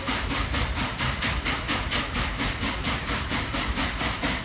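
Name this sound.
steam locomotive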